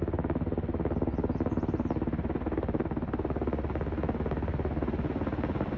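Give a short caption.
Firefighting helicopter hovering low overhead: loud, steady rotor and engine noise.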